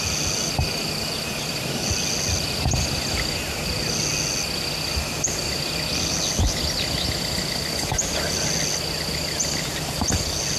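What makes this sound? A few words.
crow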